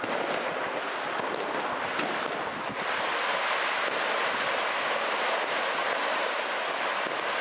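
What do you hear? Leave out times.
Fireworks and firecrackers going off all across a city at once: a dense, unbroken crackling of countless pops and bangs.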